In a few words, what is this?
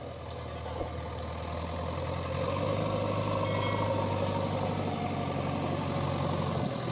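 backhoe loader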